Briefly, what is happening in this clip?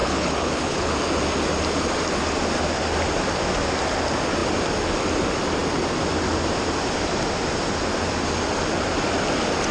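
River water rushing steadily over shallow riffles: an even, unbroken sound of flowing water.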